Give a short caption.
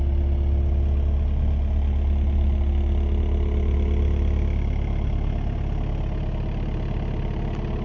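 Komatsu SK815-5N skid steer's turbo diesel engine idling steadily.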